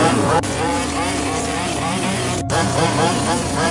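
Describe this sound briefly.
Stihl petrol string trimmer running at high revs, its line cutting long grass and weeds, the engine note wavering as the throttle is worked.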